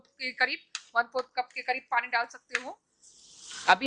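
A woman speaking Hindi for most of the time. Near the end, a hiss rises in level for about a second: the lauki sabzi sizzling in the frying pan as it is stirred.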